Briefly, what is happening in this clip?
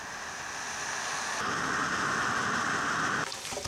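Air blown through a tube onto glowing coals burning a hole into a log. One long blow swells louder and stops suddenly, a few sharp crackles or knocks follow.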